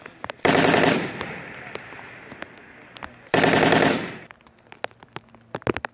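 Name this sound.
machine gun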